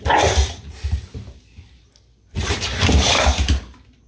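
Young boxer dog vocalizing: a short, loud bark-like call just after the start, then a longer run of vocalizing in the second half.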